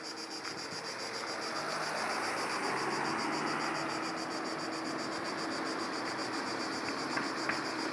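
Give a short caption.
Cicada singing in a tree: a steady, high, buzzing drone that holds throughout.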